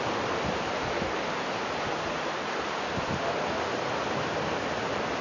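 Spring snowmelt stream flowing, a steady, even rush of water.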